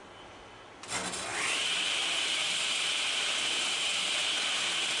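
Benchtop table saw switched on about a second in: its motor whine rises quickly in pitch as the blade spins up to speed, then runs loud and steady.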